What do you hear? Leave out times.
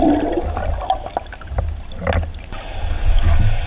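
Muffled underwater sound through a GoPro's waterproof housing: a low, steady water rumble with scattered clicks and knocks.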